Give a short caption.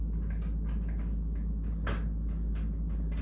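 Scattered clicks and knocks of hands and tools working around an engine hanging in a car's engine bay.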